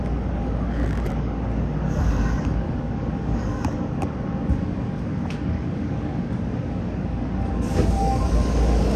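Nagoya subway 5050-series train standing at a station platform: a steady low hum with a few scattered clicks, then a swell of hissing noise about seven seconds in.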